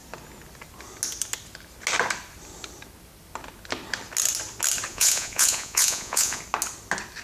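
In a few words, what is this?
ratchet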